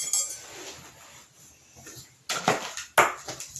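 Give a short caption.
Handling noise from plastic rhinestone mesh ribbon being shifted and laid over a glass plate: scattered rustles and light clinks.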